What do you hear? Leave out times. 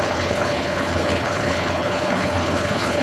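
Steady background room noise: a constant low hum with a thin steady whine above it, unchanging throughout.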